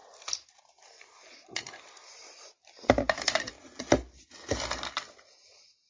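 Close-up eating noises: a mouthful of french fries being chewed fast and crammed in by hand, with soft rustles and clicks. About halfway through comes a run of louder irregular knocks and rustles with a low thump.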